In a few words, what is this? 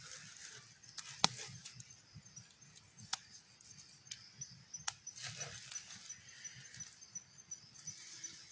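knocks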